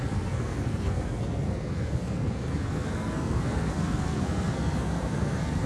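Steady wind buffeting the phone's microphone, a loud low rumble that rises and falls slightly.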